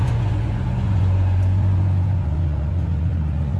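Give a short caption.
Tractor engine working near the camera.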